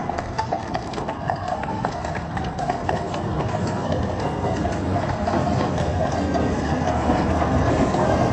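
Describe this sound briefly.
Many horses' hooves clip-clopping on a paved road, together with the rolling rumble of horse-drawn gun carriage wheels.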